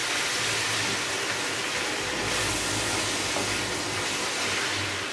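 Diced mixed vegetables sizzling with a steady hiss in a hot frying pan as they steam down, stirred with a wooden spoon.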